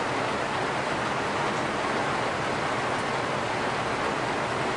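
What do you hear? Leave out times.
Steady rain falling, a dense, even hiss with no single drops or gusts standing out.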